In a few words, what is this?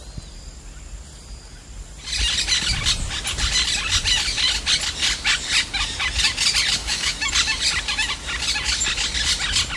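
birds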